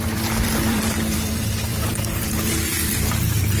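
Small hand-held trigger sprayer spritzing copper fungicide onto a palm: a few faint, short hissing sprays over a steady low hum.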